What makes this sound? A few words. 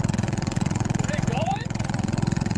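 lawn mower engine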